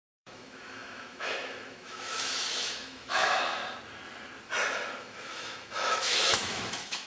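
A man breathing hard, about five loud breaths in and out spread over several seconds.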